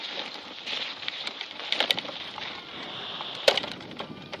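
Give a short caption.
Wind rushing over the camera microphone on a hang glider in flight: a steady hiss broken by irregular crackles and clicks.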